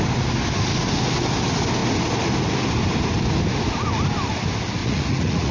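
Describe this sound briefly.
Ocean surf breaking and washing up a sand beach in a steady roar, with wind buffeting the microphone.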